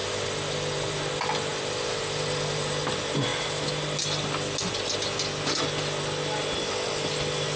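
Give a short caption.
Scattered light clicks and knocks of an inverter's circuit board and aluminium heatsink being handled and lifted on a workbench. Underneath is a steady electrical hum.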